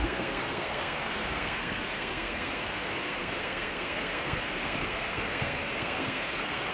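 Steady rush of water from a waterfall, an even hiss with no separate splashes.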